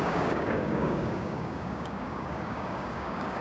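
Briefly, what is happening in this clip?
Steady rushing noise of a mountain bike rolling down a leaf-covered singletrack, mixed with traffic noise from the motorway on the bridge overhead.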